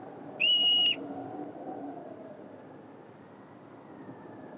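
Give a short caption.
Hoary marmot giving its alarm whistle.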